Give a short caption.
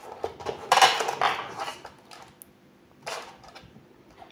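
A small screwdriver scraping and prying a Peltier cell loose from the aluminium block it is pasted to, with irregular scrapes and clicks as the cell is worked free and handled.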